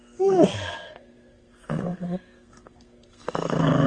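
Yorkshire terrier growling in play with a plush carrot toy in her mouth, a steady rasping growl starting about three and a half seconds in. Before it come a short falling sigh-like sound about half a second in and two brief low sounds.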